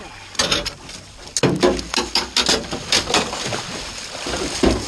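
Large hooked fish thrashing at the surface right beside the boat's hull: a rapid run of loud splashes starting about one and a half seconds in, and one more splash near the end.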